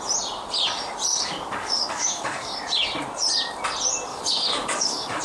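Songbirds chirping: short high notes that slide downward, about two a second, going on throughout.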